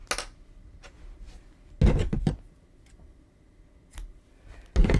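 Handling sounds of sewing up crochet work with a bent yarn needle: a short scrape near the start, then two loud clusters of knocks and rustles, about two seconds in and near the end.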